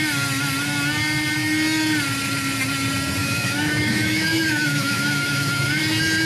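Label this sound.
rotary tool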